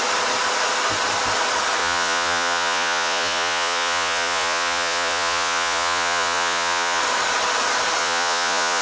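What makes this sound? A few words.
die grinder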